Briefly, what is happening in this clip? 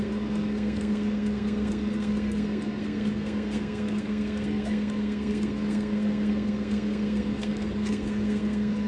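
Steady hum of a running kitchen appliance, one constant low tone, with a few faint metallic ticks and scrapes from metal tongs on the aluminium foil as salmon fillets are turned.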